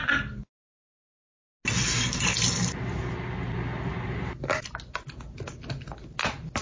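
A tap running into a bathroom sink for a few seconds, a steady rush of water. It is followed by a few light slaps of hands patting toner onto the face.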